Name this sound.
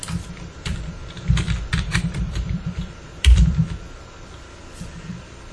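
keyboard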